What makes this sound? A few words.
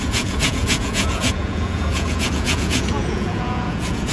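grater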